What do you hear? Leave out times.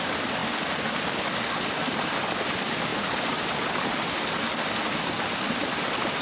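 Small waterfall in a rocky mountain stream, water pouring through a narrow chute between boulders: a steady, loud rushing, heard from right beside it.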